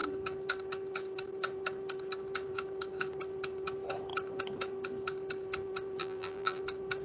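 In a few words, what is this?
timer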